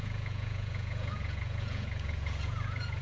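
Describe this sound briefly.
Modified Toyota Hilux 4x4's engine running steadily at low revs as it crawls slowly over boulders.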